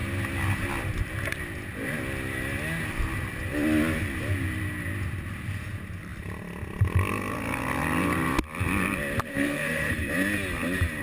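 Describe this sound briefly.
Dirt bike engine running hard, its pitch rising and falling over and over as it revs and shifts on a motocross track. Wind and dirt noise run underneath, with a few sharp knocks.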